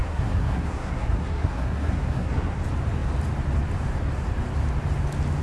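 Steady low rumble with a faint hum that swells twice, and a few faint crinkles of wax paper being folded by hand around an air layer on a vine.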